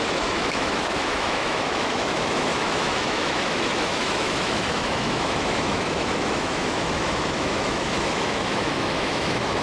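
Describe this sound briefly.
Ocean surf breaking and washing up a sandy beach, rising and falling in loudness as each wave comes in.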